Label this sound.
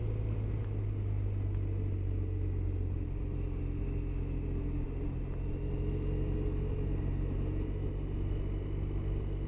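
motorcycle engine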